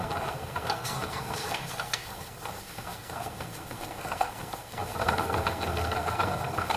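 A steady mechanical whirring hum with scattered small clicks, easing a little in the middle and coming back near the end, while raw chopped meat is pressed by hand onto a doner kebab skewer.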